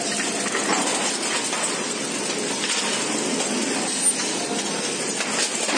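Steady hissing factory-floor noise as an industrial palletizing robot arm swings and grips a stack of metal ingots, with a faint motor whine early on and a few faint clicks and clanks.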